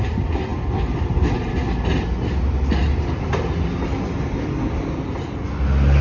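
Hiroden 1900-series tram rolling across a streetcar track junction, its wheels clacking sharply several times over the points and rail joints above a steady rumble. About five and a half seconds in, a louder low rumble comes in.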